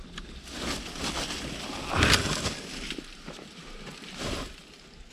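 Irregular crunching and rustling of footsteps through dry leaves and brush on a climb, with the loudest crunch about two seconds in.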